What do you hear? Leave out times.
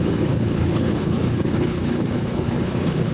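Motorcycle engine running steadily as the bike rides along a street, with road and wind noise over it.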